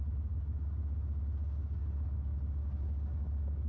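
Small fishing boat running fast across a choppy sea: a loud, steady low rumble of engine, rushing water and wind.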